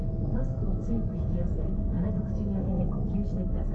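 Cabin ambience of a parked Boeing 787 airliner: a steady low rumble with a constant hum, and passengers talking over it.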